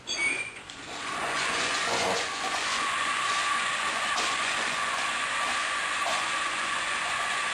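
R2-D2 Interactive Astromech Droid toy driving across a tile floor: a steady hissing whir from its drive motors that starts about half a second in and cuts off suddenly near the end.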